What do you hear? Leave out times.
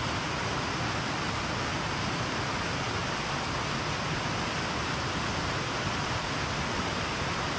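A small waterfall pouring into a rocky pool: a steady rush of falling water that holds the same level throughout.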